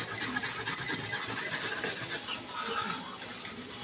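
Fresh ginger rubbed back and forth on a flat stainless-steel hand grater, a rasping scrape of quick repeated strokes, grating the ginger into a paste by hand.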